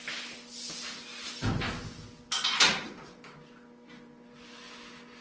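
Workshop handling sounds: scuffing, a dull thump a little under one and a half seconds in, then a sharp clatter about a second later, over a steady electrical hum.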